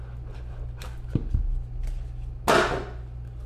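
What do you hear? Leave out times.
A trading-card box being handled on a tabletop: short knocks and scrapes.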